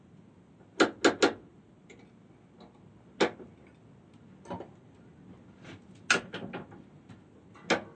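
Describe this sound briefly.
Metal parts of a homemade centrifugal casting machine clicking and knocking as it is handled and reassembled by hand, the knocks ringing briefly.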